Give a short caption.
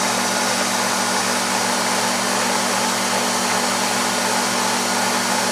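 Nespresso Vertuo Plus coffee machine brewing, a steady mechanical hum from its pump and the capsule spinning as coffee pours into the mug.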